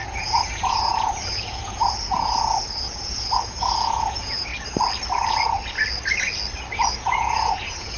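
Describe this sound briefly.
Nature ambience: a steady pulsing chorus of insects.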